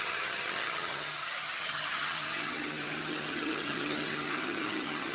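Lionel O-gauge toy trains running on three-rail tinplate track: a steady rumble and hum of wheels and electric motors, with the postwar 634 diesel passing close at the start.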